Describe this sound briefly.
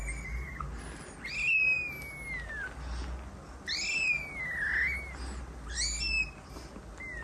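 A very young kitten mewing.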